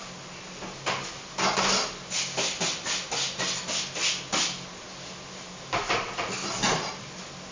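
A quick run of sharp knocks, about three a second, from kitchen work at the counter. A shorter cluster of knocks follows about a second later.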